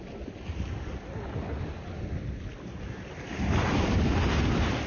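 Sea wind buffeting the microphone over small waves washing at the shoreline, swelling to a louder rush about three and a half seconds in that lasts a second and a half.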